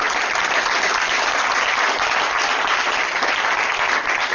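A conference audience applauding at the close of a talk, many hands clapping at a steady level.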